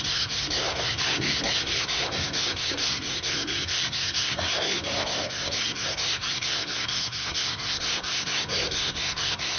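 Hand sanding: rhythmic rasping strokes of abrasive on a surface, about four a second, going on without a break.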